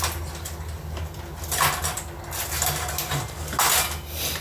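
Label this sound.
water tap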